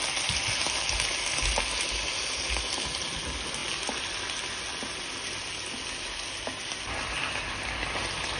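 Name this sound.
frying food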